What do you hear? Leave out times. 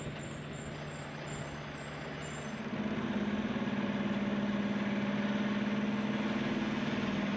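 Kenworth semi truck's diesel engine running at low speed.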